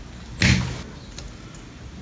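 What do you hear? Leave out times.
Slime being worked by hand.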